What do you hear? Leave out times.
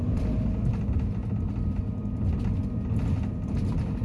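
On board a moving Volvo B9TL double-decker bus: the diesel engine drones, its pitch rising and falling as the bus speeds up and slows, over a steady road rumble.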